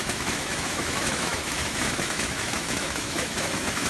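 Hailstorm: hailstones pelting down in a dense, unbroken rattle of countless small impacts.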